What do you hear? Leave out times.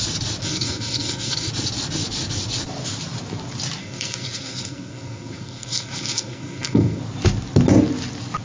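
Quick back-and-forth scrubbing strokes on a wet whetstone, a gritty hiss that comes in two long stretches.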